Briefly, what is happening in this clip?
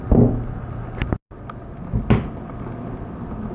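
A LEGO set's cardboard box being handled and opened by hand: a few sharp knocks and taps as it is turned and set down.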